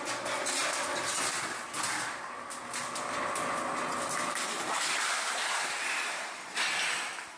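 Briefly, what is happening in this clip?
Sheet-metal slitter cutting galvanized steel coil into narrow strips.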